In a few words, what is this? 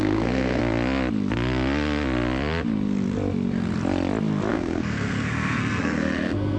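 pit bike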